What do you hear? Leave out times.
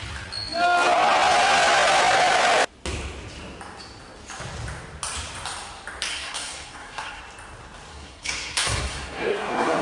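Table tennis rallies: the celluloid ball clicking off the rackets and the table in quick exchanges in a large hall. Between points there are louder bursts of crowd noise and voices.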